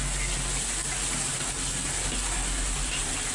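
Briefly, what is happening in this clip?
Garlic, shallots and fresh tomato sizzling in hot oil in a metal wok, with a spatula clicking and scraping against the pan several times as the mixture is stirred.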